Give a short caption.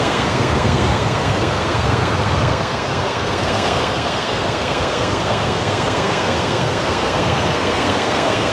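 Black Sea surf washing steadily onto the beach, with wind buffeting the microphone.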